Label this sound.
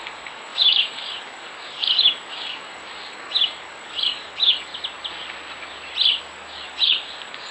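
songbird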